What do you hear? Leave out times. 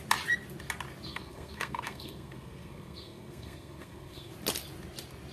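Hands working a twin power cord and its white plastic plug, pulling the cord's two wires apart.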